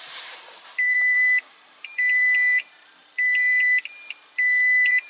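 Toyota Tundra's dashboard warning buzzer beeping at key-on, sounding with the Parking Assist Malfunction warning. From about a second in, a long high beep comes about every 1.2 seconds, each lasting roughly half a second, with short higher beeps in between.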